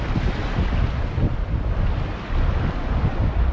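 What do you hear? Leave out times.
Wind buffeting the microphone over a steady rush of water and surf.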